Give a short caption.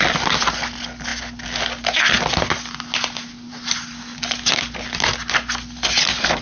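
Pages of a glossy paper booklet being turned and flipped by hand.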